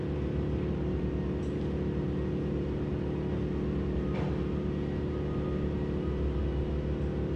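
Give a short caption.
Engine idling steadily.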